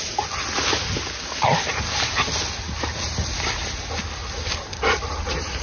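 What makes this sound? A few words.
dog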